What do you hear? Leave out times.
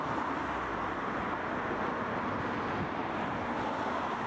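Steady road traffic noise from cars passing on an adjacent road, a continuous even rush with no single vehicle standing out.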